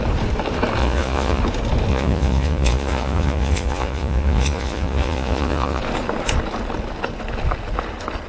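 E-mountain bike ridden with its motor switched off over a rough track: wind rumble on the helmet or bar camera's microphone, with the tyres and frame giving many small clicks and rattles over stones. It gets somewhat quieter near the end.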